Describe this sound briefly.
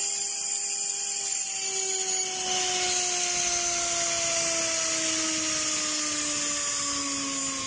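Spindle motor of a vertical glass drilling and milling machine whining at a steady pitch, with a hiss of water coolant spray.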